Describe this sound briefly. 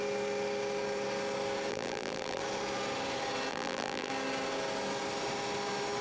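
ABA surface grinding machine running: a steady mechanical whine made of several held tones.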